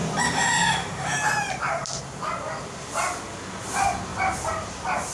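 A rooster crows, a long call lasting about a second and a half. About two seconds in there is a single sharp click of a billiard ball being struck on the tabletop table, followed by a run of short calls.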